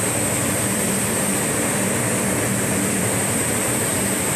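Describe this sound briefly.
Gravity-feed paint spray gun hissing steadily with compressed air as it sprays a car panel, over a low steady hum.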